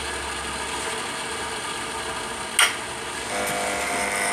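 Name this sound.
gas stove actuator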